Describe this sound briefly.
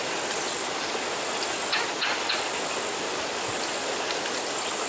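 Woodland ambience: a steady high insect whine.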